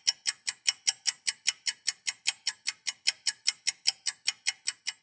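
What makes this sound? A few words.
ticking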